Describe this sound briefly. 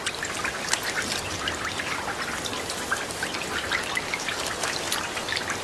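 Steady rain falling, a continuous hiss with many small patters and drips.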